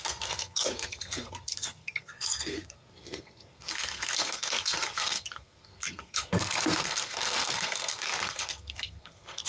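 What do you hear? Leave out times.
Handling and eating at a table: crinkling of plastic snack sachets and chewing, in irregular clusters of small clicks and rustles.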